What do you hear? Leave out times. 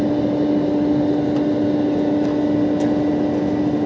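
Rear-loader garbage truck (International chassis, New Way packer body) running with its engine held at raised revs, a steady hum, while the packer works.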